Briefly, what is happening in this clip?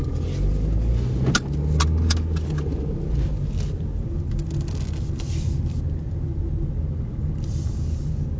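Car running, heard from inside the cabin.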